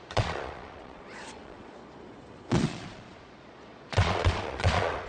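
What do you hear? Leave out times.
Aerial fireworks going off overhead.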